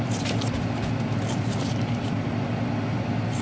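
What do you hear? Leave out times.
Pages of a K-pop album photobook being turned and handled: scattered soft paper rustles and light taps over a steady low background hum.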